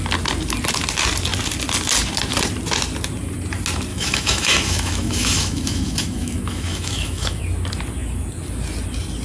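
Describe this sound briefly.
A plastic tea sachet crinkling as it is handled and torn open, a quick irregular run of crackles.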